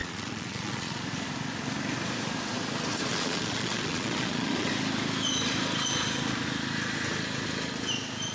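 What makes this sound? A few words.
vehicle engine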